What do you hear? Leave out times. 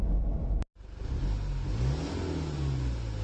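Toyota Land Cruiser Prado diesel engine heard from inside the cabin while driving, its note rising as it pulls and falling back.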